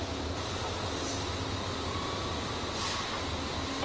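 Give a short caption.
Industrial machinery running.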